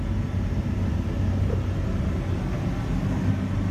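A steady low mechanical hum with a constant noise underneath, unchanging throughout.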